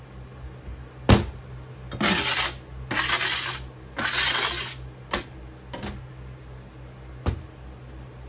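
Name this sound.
sand scraping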